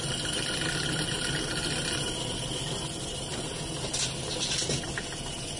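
1956 Silvertone 6074 reel-to-reel recorder's motor and tape transport running with a steady whir, the transport engaged and spinning. A few short clicks come about four and five seconds in.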